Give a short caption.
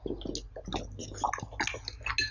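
French bulldog biting and chewing pieces of pumpkin and cheesecake taken off a fork, many quick irregular chews one after another.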